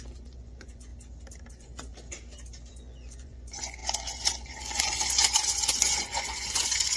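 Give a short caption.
Small plastic turtle tank being handled.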